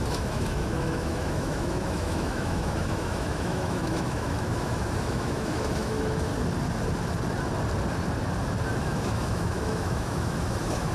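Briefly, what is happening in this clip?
Steady rumbling wash of a boat under way: engine noise mixed with rushing water and wind, with no sudden events.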